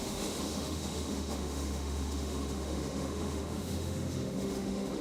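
Kaltenbach KKS 450 H semi-automatic metal-cutting saw running with a steady low drone.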